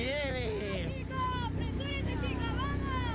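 ATV (quad bike) engine running steadily, a low hum under people's voices.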